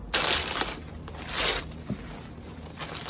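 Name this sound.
packaging wrap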